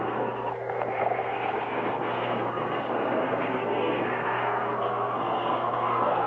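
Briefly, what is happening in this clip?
Steady rushing, roaring noise from the film's soundtrack, with a few long held tones underneath and no breaks.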